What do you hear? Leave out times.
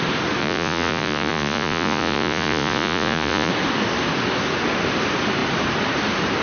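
Steady rush of water flowing fast over rocks in a creek at the foot of a waterfall, an even noise with no breaks.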